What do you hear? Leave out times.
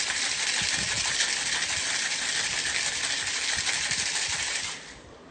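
Ice rattling hard inside a Boston shaker, a mixing glass capped with a steel tin, shaken vigorously.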